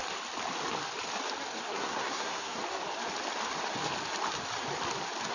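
Continuous, dense splashing of many milkfish leaping and thrashing at the water's surface as a seine net is drawn tight around them during a pond harvest.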